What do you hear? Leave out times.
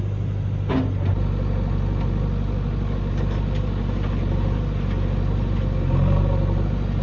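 Diesel engines of a JCB 3DX backhoe loader and a Mahindra Arjun 605 tractor running steadily at close range, with a few short clanks as the backhoe works.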